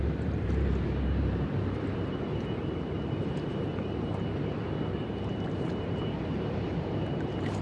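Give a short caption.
Low, steady rumble of ship engines carrying across open water.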